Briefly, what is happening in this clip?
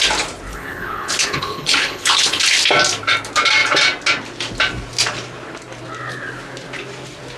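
Water being poured and splashed in irregular bursts.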